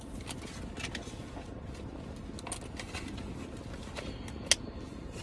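Steady low rumble of an idling SUV heard from inside the cabin, with scattered small clicks and one sharp click about four and a half seconds in.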